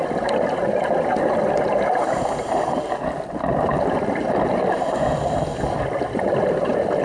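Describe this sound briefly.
A scuba diver breathing through a regulator underwater. Each breath brings a hiss of drawn air.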